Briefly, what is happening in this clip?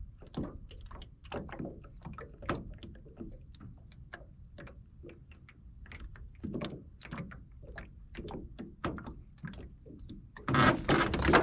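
Irregular light knocks and taps on an aluminum boat hull over a low rumble.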